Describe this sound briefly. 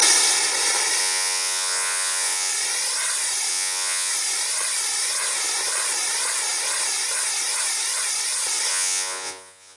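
Bright Star Galaxy Spray Catherine wheel firework.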